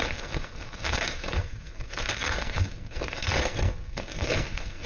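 Plastic bubble wrap crinkling and rustling in irregular bursts as hands smooth and pull at it to unwrap a spiral notebook.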